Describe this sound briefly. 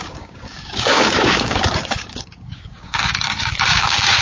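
Plastic packaging rustling and crinkling as it is handled, in three bursts.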